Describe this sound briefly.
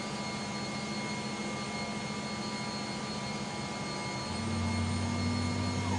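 UH-60A Black Hawk helicopter running, heard from its cabin beneath the main rotor: the twin turbine engines' steady whine over the rotor's drone.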